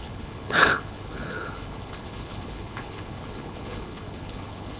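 Steady rain falling, a soft even hiss with faint scattered drips. There is one brief, louder noise just under a second in.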